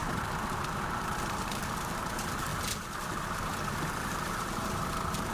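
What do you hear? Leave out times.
A John Deere tractor's engine runs steadily as it drives along a wooded trail, with a steady high whine over the engine.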